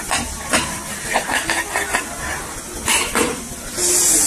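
Metal table knife clinking and scraping against a ceramic plate as it cuts through French toast, with a string of sharp clicks. It ends with a brief high hiss about three and a half seconds in.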